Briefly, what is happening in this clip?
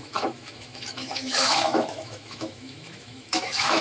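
Metal spatula stirring and scraping chicken pieces through thick frying masala in a kadhai, in several uneven strokes. The masala is being fried down with the chicken.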